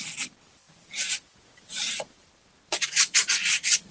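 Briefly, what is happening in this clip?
Palette knife scraping thick pink acrylic texture paint across a stretched canvas: a run of short, faint scrapes.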